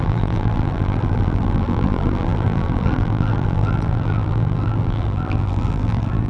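Steady riding noise of a Honda Click 125i scooter on the move: a low rumble of wind on the camera's microphone over the scooter's single-cylinder engine.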